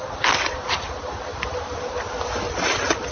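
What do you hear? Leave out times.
Handling noises: a few sharp knocks and soft rustling as a white beekeeping jacket is picked up and shaken out with the phone in hand.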